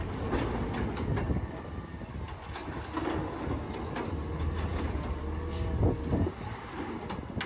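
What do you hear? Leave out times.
McNeilus ZR automated side-loader garbage truck's diesel engine running at low speed as the truck pulls slowly up alongside a row of carts, with scattered clanks and brief squeaks from the body and brakes.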